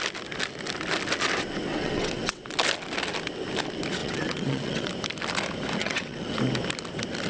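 Hot olive oil crackling and sizzling in a stainless pot on a small butane stove as raw chicken pieces go in, with a plastic zip-lock bag crinkling as it is opened and handled.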